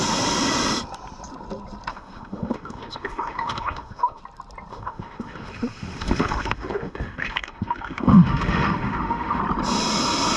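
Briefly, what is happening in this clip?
Underwater sound heard through a camera housing.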